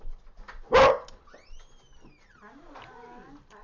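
A dog barks once, loudly, about a second in, then gives a high whine that rises and falls, followed by fainter background voices.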